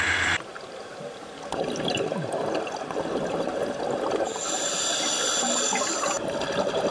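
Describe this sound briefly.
Scuba divers breathing underwater.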